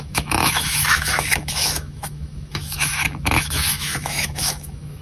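Pages of a K-pop album photobook being turned and handled: quiet, irregular rustles and scrapes of paper, a little louder at the start and again about three and a half seconds in.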